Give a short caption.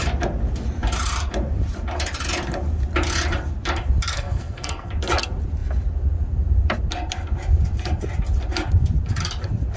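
Socket ratchet clicking in short irregular runs as it turns the DOC outlet temperature sensor on a truck's exhaust aftertreatment canister, over a steady low rumble.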